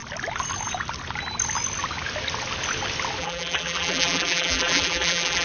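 Fountain water trickling and splashing, with many small drips and splashes; it grows louder and denser about three and a half seconds in, as the sound of falling spray fills out.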